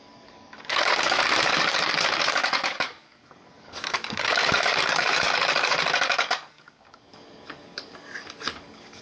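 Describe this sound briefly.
Motorized foam-dart machine gun firing rapidly, darts clacking against a glass tank.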